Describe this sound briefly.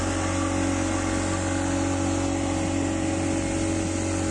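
Boat's outboard motor running steadily under way.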